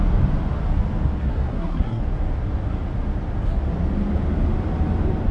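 Steady low rumble of a car driving, engine and road noise with no distinct events.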